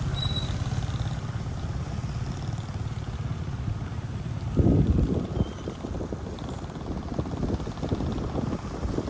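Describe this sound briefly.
Wind buffeting the microphone and road noise from a vehicle moving along a wet road.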